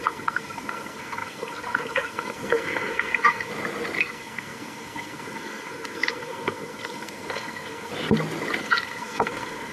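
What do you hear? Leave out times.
Muffled, gurgling water noise picked up by a camera held underwater in a pond.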